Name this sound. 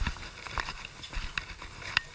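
footsteps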